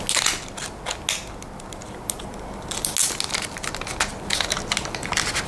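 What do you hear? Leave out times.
Small sharp clicks and light crinkling, irregular and scattered, from hands working a smartwatch's band and peeling its protective plastic.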